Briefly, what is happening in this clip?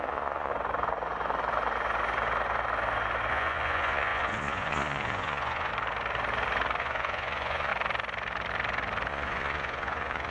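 Bell 412 twin-turbine helicopter in flight: a loud, steady din of rotor chop and turbine noise.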